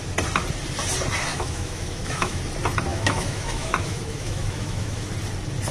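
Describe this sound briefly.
Wooden spatula stirring chicken pieces in a nonstick frying pan, with irregular scrapes and knocks against the pan over a low, steady sizzle.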